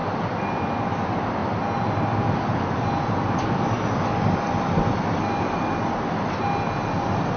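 Diesel commuter train approaching with a steady low rumble. A faint tone sounds in short spells again and again through it.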